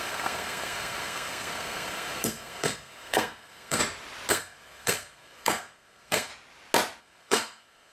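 Hammer driving a nail into stacked 2x6 lumber: about eleven even strikes, roughly two a second, starting near two and a half seconds in and stopping about a second before the end.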